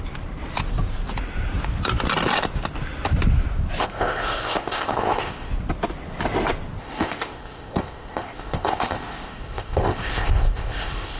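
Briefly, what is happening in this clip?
Climbing hardware clinking and scraping against granite as a climber moves up the rock.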